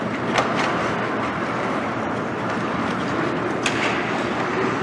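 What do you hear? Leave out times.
Hockey skates scraping on the ice.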